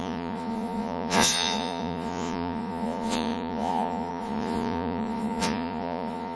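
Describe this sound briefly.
Steady electrical hum from the assembly cell's machinery, with irregular clunks and rattles as plastic workpiece carriers are moved along the aluminium-profile transfer line.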